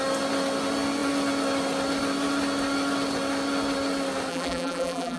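Electric mixer grinder (mixie) running with a small stainless-steel jar, grinding ginger and garlic into a paste. It gives a steady motor hum with a whining tone, then slows and drops in pitch as it winds down near the end.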